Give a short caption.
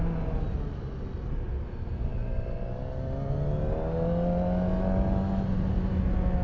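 Motorcycle engine heard from on board, pulling away and revving up.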